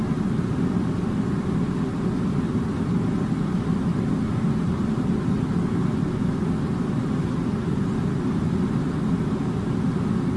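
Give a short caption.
Steady low machine drone, an even rumbling hum that does not change.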